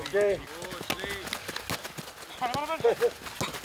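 A football being kicked back and forth in a passing drill: a few sharp, irregular thuds of boot on ball, with short shouted calls between them.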